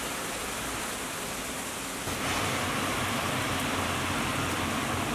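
Heavy rain pouring down, a dense steady hiss. About two seconds in it gets louder and fuller, with a low rumble of traffic on the flooded street beneath it.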